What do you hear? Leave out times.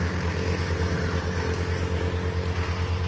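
An engine running steadily at one constant speed throughout.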